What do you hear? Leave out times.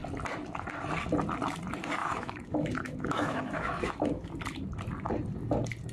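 Pot of pork stew liquid simmering on a gas burner, a steady, dense bubbling and crackling.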